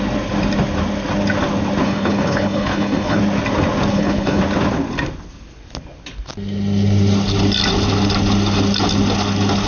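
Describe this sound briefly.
Arcelik 7103 front-loading washing machine washing a load: the drum motor hums steadily as the drum turns with water and clothes sloshing.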